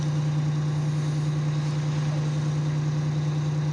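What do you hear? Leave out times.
A vehicle engine idling with a steady low hum.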